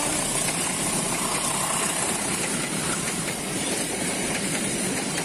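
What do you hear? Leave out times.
Passenger train coaches rolling past on the near track: a steady, loud rumble of steel wheels on the rails.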